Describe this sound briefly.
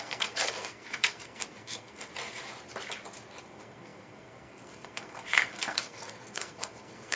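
Scissors snipping paper in a run of short cuts.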